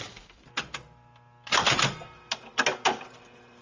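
A series of sharp clacks and knocks at irregular spacing, loudest in two clusters about two and three seconds in. A faint steady hum sits under the second half.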